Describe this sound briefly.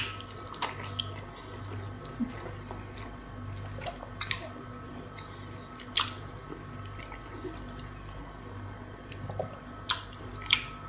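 Mouth sounds of a person eating semo fufu with spinach soup by hand.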